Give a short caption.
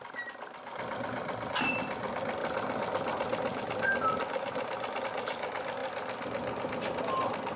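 Small four-cylinder live steam engine running.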